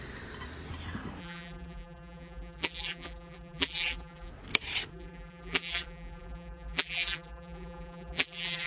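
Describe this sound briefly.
Kitchen knife cutting on a plastic cutting board.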